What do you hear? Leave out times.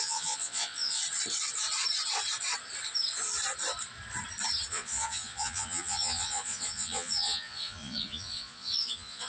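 Sandpaper rubbed back and forth by hand over a carved wooden panel.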